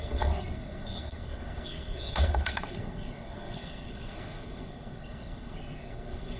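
Hand pruning shears snipping twice, two sharp clicks close together about two seconds in, cutting back a dead stub on a small mulberry. A few fainter clicks of the blades come earlier.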